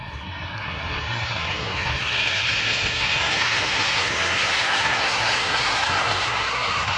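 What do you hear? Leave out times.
Boeing 787-9 airliner's jet engines at takeoff power as it rolls down the runway.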